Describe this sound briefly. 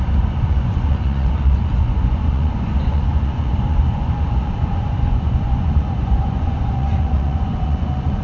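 700 Series Rail Star Shinkansen train running at speed through a tunnel, heard from inside the passenger cabin: a steady, heavy low rumble of wheels and air.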